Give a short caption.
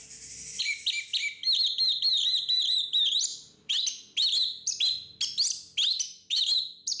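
Orange-headed thrush (anis merah) singing loudly in bursts of varied, fast whistled phrases.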